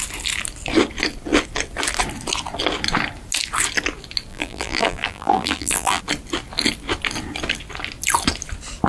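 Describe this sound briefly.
Close-miked eating of a flaky matcha-filled cruffin: crisp pastry crunching at each bite, with chewing in between.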